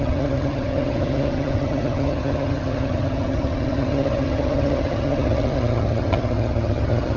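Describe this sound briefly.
JCB Hydradig 110W wheeled excavator's diesel engine running steadily, heard from inside the cab.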